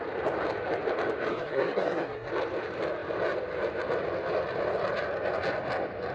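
A fighter jet's engines during a low pass: a loud, steady jet noise that holds through the whole stretch, shot through with rapid crackling.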